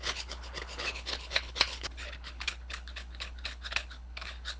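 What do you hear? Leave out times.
Putty knife scraping softened, stripped paint off a worm gearbox housing in many short strokes, over a steady low hum.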